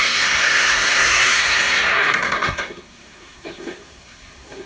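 Steady outdoor hiss coming in through an open glass French door, cut off about two and a half seconds in as the door swings shut with a quick creak of dry hinges in need of lubrication and a latch click.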